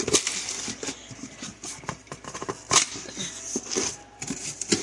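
Cardboard boxes and plastic packaging being handled: irregular rustling and scraping with a few sharp knocks, the loudest about three seconds in and near the end.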